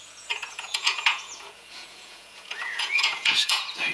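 Sharp metal clicks and clinks of a 17mm spanner working an M10 nut on a steel clamp: a few taps at first, a quiet moment, then a quicker run of clinks near the end.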